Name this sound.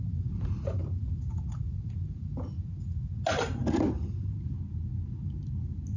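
pouring liquid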